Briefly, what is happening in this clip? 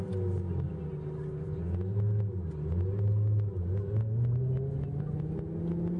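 Heffner twin-turbo Lamborghini Gallardo's V10 engine heard from inside the cabin. It runs low and uneven as the car pulls away.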